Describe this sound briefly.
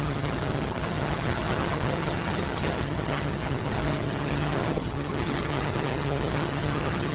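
Cruisers Yachts 540 Sports Coupe motor yacht running at speed: a steady low engine drone under the rush of its bow wave and wake on choppy water, with wind buffeting the microphone.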